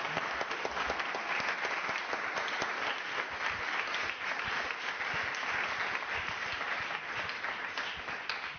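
Audience applauding, many hands clapping together in a steady burst that tapers off near the end.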